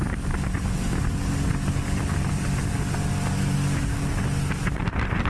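Jet ski engine running at speed with water rushing under the hull and wind on the microphone. About four and a half seconds in, the engine's steady note fades into a rougher, gusting wind rumble.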